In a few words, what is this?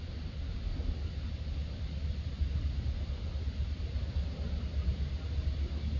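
rumble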